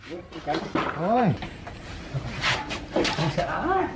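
Brief wordless calls from men straining to shift a heavy tank, with two sharp knocks, about a second in and again past the three-second mark, as wooden boards are set down on a tiled floor.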